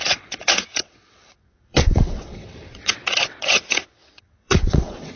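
Two shots from a Sig Sauer Cross bolt-action rifle, about two and a half seconds apart, each with a booming echo. Before each shot come sharp metallic clicks as the bolt is worked to eject the spent case and chamber the next round.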